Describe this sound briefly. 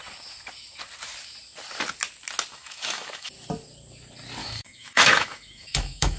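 Scattered knocks and clicks of something being handled.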